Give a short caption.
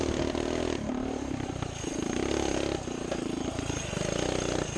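Coleman CT200U mini bike's small single-cylinder engine running under load while riding.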